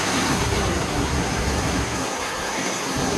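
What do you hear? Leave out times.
Ocean surf rushing and breaking in shallow water, a steady hiss of foam and waves.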